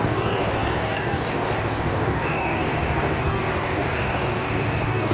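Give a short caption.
Steady low hum of ride machinery under crowd chatter in an amusement hall.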